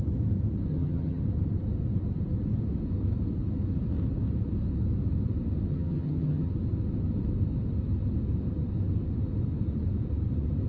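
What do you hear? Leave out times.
Jet airliner cabin noise heard from a window seat over the wing, shortly after takeoff: the engines and rushing airflow make a loud, steady low rumble that does not change.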